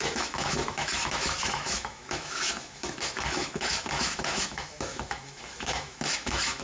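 A utensil stirring and beating thick mashed potatoes in a stainless steel pot, working the egg yolks in. It makes irregular scraping and clicking strokes against the pot, several a second.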